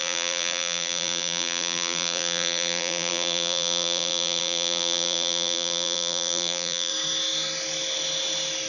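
RC model helicopter running with its main rotor spinning: a steady high-pitched motor whine with rotor whirring, as it settles from a low hover onto the grass.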